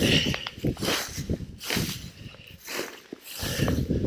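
Dry straw mulch rustling and crackling in irregular bursts as it is walked on barefoot and pulled aside by hand.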